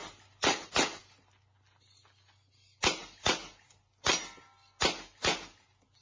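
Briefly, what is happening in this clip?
Pistol shots fired in quick pairs, eleven in all.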